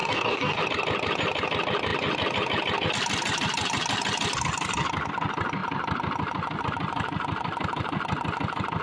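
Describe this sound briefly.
Small diesel engine driving a tube well drilling rig, running steadily with a fast regular firing beat.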